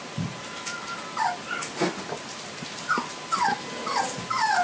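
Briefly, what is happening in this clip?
Puppy whimpering faintly.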